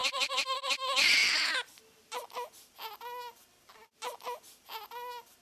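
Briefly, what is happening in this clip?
Swaddled newborn baby crying.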